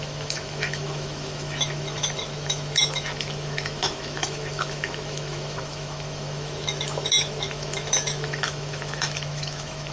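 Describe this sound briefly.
Cat crunching dry kibble off a ceramic saucer: irregular sharp crunches and clinks of teeth and pellets against the dish, a few ringing briefly, loud enough to sound like chewing bones. A steady low hum runs underneath.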